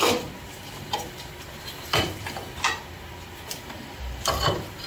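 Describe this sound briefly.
Rear drum brake being taken apart by hand: scattered sharp clicks, light knocks and scrapes of the steel brake shoe and its springs against the backing plate as the front shoe comes off.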